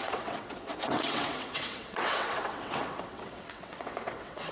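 Velcro strap being pulled through and pressed down over a plastic fuel tank: a few short scratchy rasps and rubs, the clearest about one and two seconds in.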